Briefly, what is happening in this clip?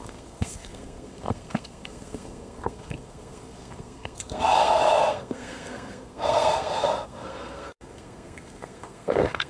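Close-miked swallowing.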